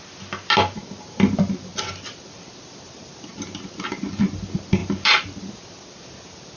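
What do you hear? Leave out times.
Plastic K'NEX rods and connectors clicking as they are snapped together and handled, with a few light knocks on the table. A handful of separate sharp clicks.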